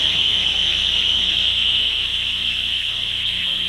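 A steady, high-pitched chirring drone, like an insect trill, holding level throughout, with a low steady electrical hum beneath it.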